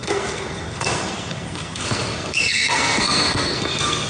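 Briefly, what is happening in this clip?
Scattered taps and knocks on an indoor badminton court between points.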